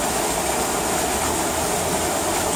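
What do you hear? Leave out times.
Steady rain falling, an even rushing hiss with no thunderclap.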